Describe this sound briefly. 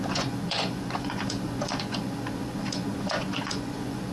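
Clicks of a computer keyboard and mouse: a scattered, irregular series of short sharp clicks.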